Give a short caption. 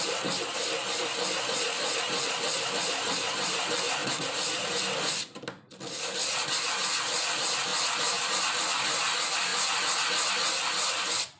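Hand sanding of an angsana (sono kembang) wood block with a small piece of cloth-backed sandpaper: continuous scratchy rubbing during finish sanding.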